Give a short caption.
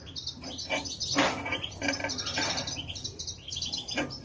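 European goldfinches twittering, many short high chirps, around a wire trap cage, with a couple of sharp clicks from the cage being handled.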